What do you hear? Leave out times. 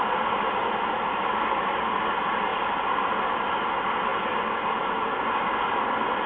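Steady hiss and static from a live-cam microphone.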